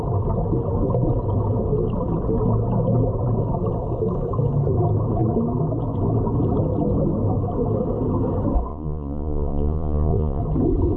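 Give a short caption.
Underwater sound in a swimming pool as picked up by a submerged camera: a steady, muffled rumble with a few held tones running through it.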